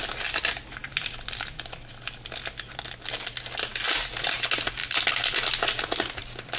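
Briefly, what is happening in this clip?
Foil trading-card pack wrappers crinkling and tearing as packs are ripped open, with cards being handled in between.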